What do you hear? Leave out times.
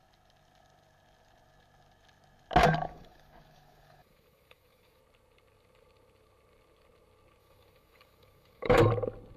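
Two speargun shots underwater.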